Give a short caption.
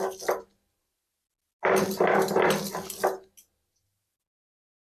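Stone roller grinding cooked vegetables on a flat grinding stone (shil-nora), in three bursts of rough rubbing and knocking strokes.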